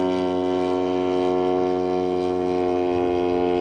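Engine of a large-scale RC Hawker Sea Fury model in flight, running at a steady drone.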